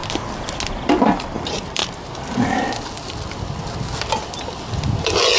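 Open wood fire crackling: scattered sharp pops and snaps from burning sticks, with a louder burst of noise lasting about half a second near the end.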